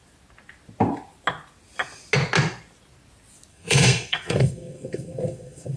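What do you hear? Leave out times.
Clunks and knocks of square bar stock being set into a metal lathe's three-jaw chuck and clamped.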